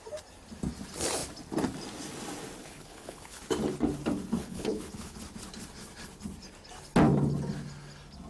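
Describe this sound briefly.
Rustling, scraping and knocks of potato pots and compost being handled.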